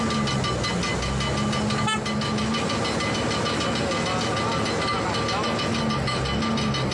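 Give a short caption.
Ship's cargo crane running as it hoists and swings a sling load of tyres: a steady machine drone whose low note repeatedly drops and rises again as the crane is worked, under a constant high whine.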